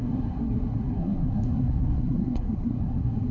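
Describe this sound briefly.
Cabin sound of a Chevrolet Silverado 1500 pickup driving: a steady low rumble of engine and tyres on the road.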